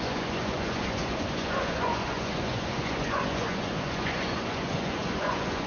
樹蛙亭, 埔里鎮桃米里 - Frog and rain
Frog chirping, Heavy rain
Zoom H2n MS+ XY
Puli Township, 桃米巷29-6號, 12 August 2015, 19:18